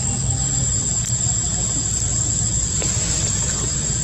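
Outdoor background of a steady high-pitched hum over a low rumble, with a few faint clicks.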